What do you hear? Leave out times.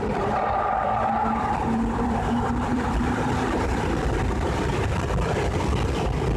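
Car engine running under steady load at track speed, heard from inside the cabin, under loud, continuous road and wind rumble.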